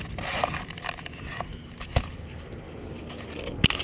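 Wind noise on a GoPro's microphone with scattered clicks and knocks as the camera is handled and its mount tilted, a sharper click about two seconds in and another near the end.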